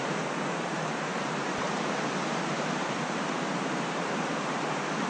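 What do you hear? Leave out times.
A steady, even hiss with no distinct events, no gunshot and no voices.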